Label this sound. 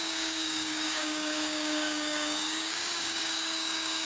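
router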